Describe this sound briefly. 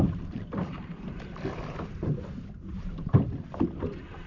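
Irregular knocks and thumps against a fishing kayak, with water sloshing, as a hooked shark mackerel is fought and brought in.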